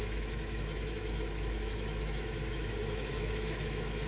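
Heavy diesel engine of an XCMG rotary piling rig running steadily, a constant low rumble.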